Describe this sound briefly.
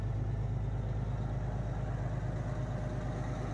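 Heavy truck diesel engine of a 2010 Kenworth T660 idling steadily.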